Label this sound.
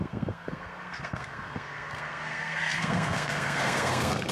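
rally car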